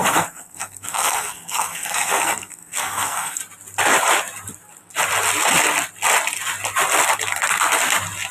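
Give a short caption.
Clear plastic cling wrap crinkling and rustling in irregular bursts as it is handled and pulled off a foot file and manicure tools, with a few sharp clicks.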